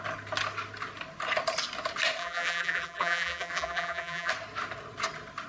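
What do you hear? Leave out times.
Small clicks and knocks of hard plastic as a clockwork toy car's plastic body is handled and worked at with a small screwdriver.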